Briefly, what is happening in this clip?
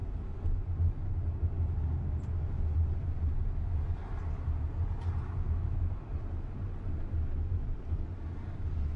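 Steady low road and tyre rumble inside the cabin of a Jaguar I-PACE electric car driving on city streets, with no engine note.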